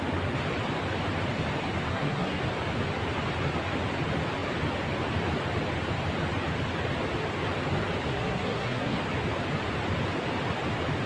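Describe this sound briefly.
Steady rushing of water pouring over a low weir into a small river.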